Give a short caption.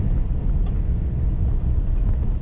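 MAN 18.350 bus's six-cylinder diesel engine running under way, heard from inside the passenger cabin over road and tyre noise.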